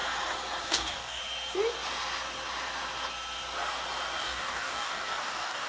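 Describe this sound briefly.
Electric heat gun blowing hot air, a steady rushing hiss with a faint constant high whine.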